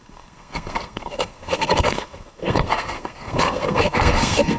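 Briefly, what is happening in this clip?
Irregular handling noise close to the microphone.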